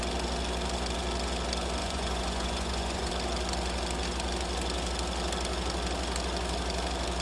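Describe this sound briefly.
Steady, unchanging machine hum with hiss, a low drone underneath and a few thin steady tones above it.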